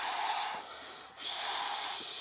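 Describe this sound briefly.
Several people blowing hard into latex balloons by mouth.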